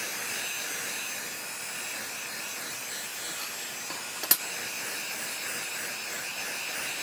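Electric heat gun running, a steady blowing hiss, aimed at nylon cable ties to soften them. A single sharp knock about four and a half seconds in.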